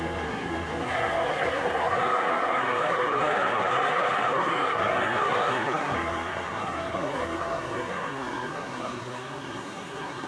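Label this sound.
jet airliner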